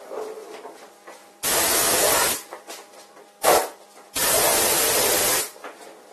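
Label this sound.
spray gun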